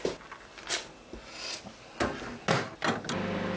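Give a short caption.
Countertop microwave oven with mechanical dials: a run of clicks and knocks as it is loaded, shut and set.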